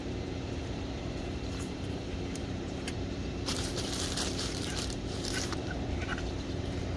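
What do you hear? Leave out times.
A steady low mechanical hum, like a motor running nearby.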